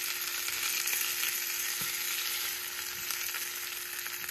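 Pork chops sizzling steadily in hot oil in a nonstick frying pan as they brown, with a fork lifting and shifting them in the pan.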